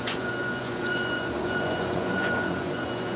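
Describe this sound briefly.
Industrial plant background noise: a steady machinery hum with a high-pitched tone sounding on and off in uneven stretches, and a few sharp metallic clicks.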